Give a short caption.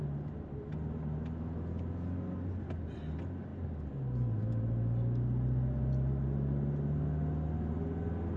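Car engine and tyre noise heard from inside the cabin while driving at highway speed.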